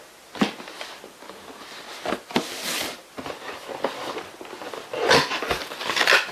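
Cardboard retail box being handled and its lid opened by hand: scattered clicks and knocks of cardboard, a short rubbing sound about two and a half seconds in, and a sharp knock about six and a half seconds in.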